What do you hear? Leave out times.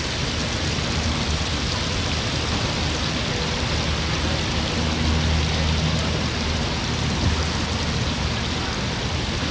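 Steady distant road traffic.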